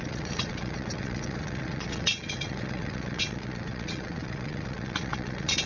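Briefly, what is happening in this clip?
Tractor engine idling steadily while a steel log chain clinks now and then as it is wrapped around a log and hooked to the hitch.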